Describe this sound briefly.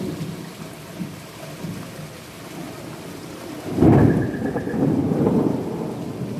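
Heavy rain pouring steadily onto pavement, with thunder.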